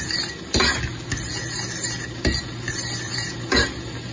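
Metal fork stirring and mashing cooked mung beans in a stainless steel pot: a soft scraping of the thick mash, with three sharp clinks of the fork against the pot.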